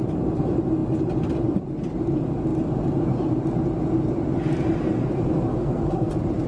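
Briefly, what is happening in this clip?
Steady jet airliner cabin noise heard from a window seat of a Boeing 737 in flight.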